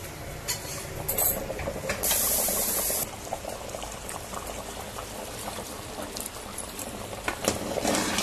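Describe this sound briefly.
Chicken gravy bubbling at the boil in an aluminium pot.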